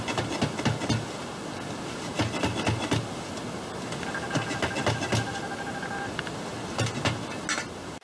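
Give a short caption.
Plastic rope rubbing as woven strands are pushed and packed together with a flat metal bar, in repeated bursts of quick taps and knocks.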